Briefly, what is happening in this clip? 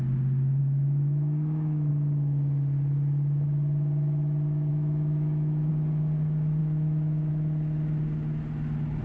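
Car engine and exhaust droning at a steady cruise, heard from inside the cabin while driving alongside a concrete wall that throws the exhaust note back. The pitch holds level.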